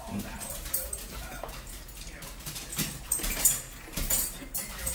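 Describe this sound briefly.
Metal forks clinking and scraping on plates during a meal, in irregular sharp clicks.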